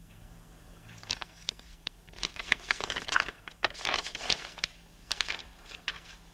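Paper rustling and crinkling in hands: a busy run of crisp crackles that thins out near the end.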